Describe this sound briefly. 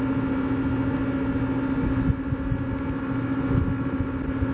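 Hitachi Seiki Hitec-Turn 20S II CNC lathe running under power: a steady machine hum with one strong tone.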